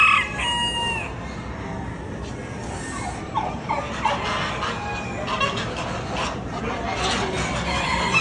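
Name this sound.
chicken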